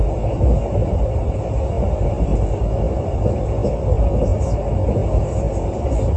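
Steady rumble of a Mugunghwa-ho passenger train running along the track, heard from inside the carriage.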